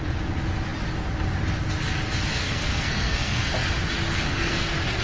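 Steady rain falling on pavement, an even hiss over a low rumble. The hiss grows louder about two seconds in.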